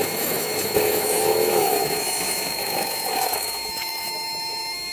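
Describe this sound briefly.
Diesel railcar (KiHa 110-series) running, heard from the driver's cab: engine and transmission whining, rising in pitch as it pulls away, easing off briefly a few times and picking up again.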